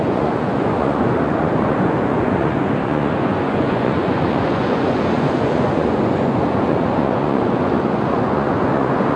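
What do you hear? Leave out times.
Ocean waves washing onto a sandy beach.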